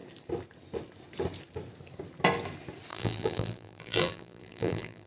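Pan of fish curry simmering on the stove, with a scattering of light, irregular clicks and knocks of kitchen utensils against the pan.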